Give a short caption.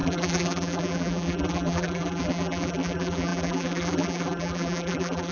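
Steady low hum of a ship's engine passing on the river, over an even rush of water.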